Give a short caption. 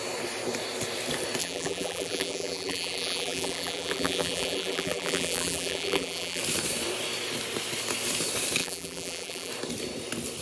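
Vacuum cleaner running, its crevice tool sucking lint, dust and small pebbles off carpet.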